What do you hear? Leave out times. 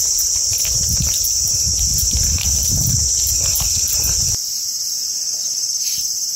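Steady high-pitched insect chorus, crickets and similar.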